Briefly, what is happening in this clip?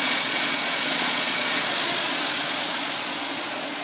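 Table saw switched on, its motor whine rising as the blade spins up.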